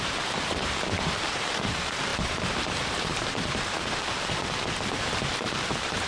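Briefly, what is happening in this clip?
Heavy rain pouring down in a steady, dense hiss.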